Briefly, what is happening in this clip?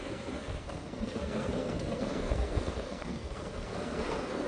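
Wind buffeting the phone's microphone while sliding downhill, with the hiss and scrape of edges on groomed snow.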